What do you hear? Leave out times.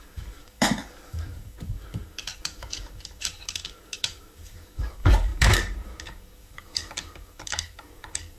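Screwdriver prying and tapping at a mobility scooter's rear wheel hub, bending the axle nut's retaining lugs: irregular metal clicks, scrapes and knocks.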